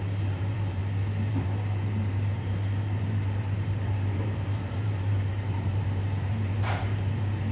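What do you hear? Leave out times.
Steady low machine hum, even in level throughout.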